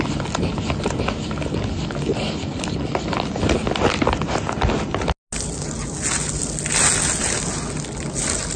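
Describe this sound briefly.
Strips of plastic bag crinkling and rustling as they are hand-knitted into a bag, in irregular bursts of crackly rustle.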